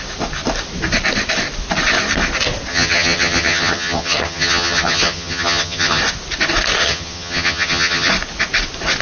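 Writing on paper at close range: quiet, quick scratchy strokes with short pauses between them.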